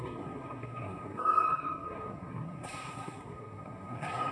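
Volvo bin lorry with a Farid Powerpack TT1 refuse body running steadily while collecting wheelie bins. A short high squeal comes about one and a half seconds in, and two brief hissing bursts follow near 3 and 4 seconds.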